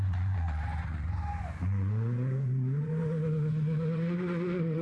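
Rally car engine passing close: its note falls as the car slows, then about two seconds in the engine is revved back up, its pitch climbing and then holding high and steady as the car drives through a ford.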